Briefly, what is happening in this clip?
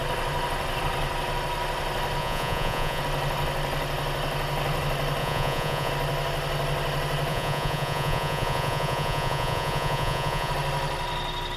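Milling machine spindle running as a 15/16-inch end mill cuts a shallow counterbore into a cast aluminium Harley-Davidson Panhead engine case, a steady machine hum with cutting noise.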